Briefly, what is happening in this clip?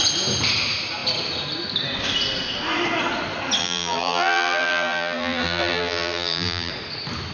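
Basketball bouncing on a hardwood gym floor during play, with players' voices calling out, all echoing in a large gym.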